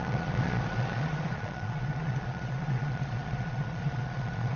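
A sailboat's inboard diesel engine running steadily, a low even hum with a thin steady whine above it.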